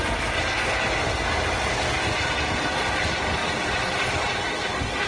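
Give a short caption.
Eurocopter EC135 rescue helicopter passing overhead.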